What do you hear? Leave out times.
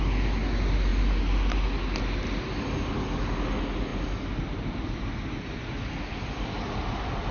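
Outdoor road-traffic noise.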